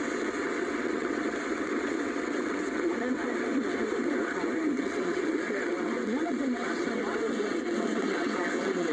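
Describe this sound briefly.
Steady static hiss from the speaker of a 1977 Zenith Chromacolor II portable colour TV tuned to a channel with no signal, its screen full of snow.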